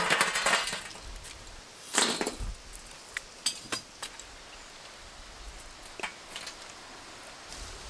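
Long metal tongs scraping and dropping burning charcoal onto a steel pot lid: two rattling scrapes, then scattered clinks and knocks of coals and tongs on the metal.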